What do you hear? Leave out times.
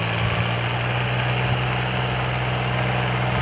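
Small four-wheel farm tractor's engine running steadily under load as it pulls a bed-forming implement through the soil, a constant low hum.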